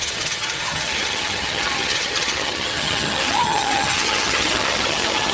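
Miniature ride-on train passing close by, its wheels running on the rails with a steady rushing rattle and some faint clicking.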